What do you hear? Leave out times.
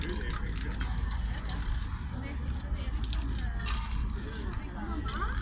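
Aerosol spray-paint cans being handled: rattling and clinking against one another, with short hisses of spray now and then.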